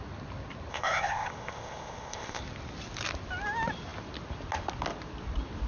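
Baby macaque giving two short, high, wavering coo calls, the first about half a second in and a shorter one about three and a half seconds in. Two sharp clicks follow near the end.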